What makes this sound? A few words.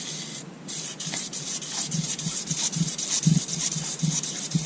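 abrasive strip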